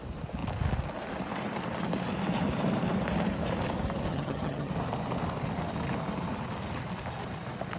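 Lifted golf cart driving in turns on packed snow: its drive and knobby tyres make a steady running noise that picks up about half a second in.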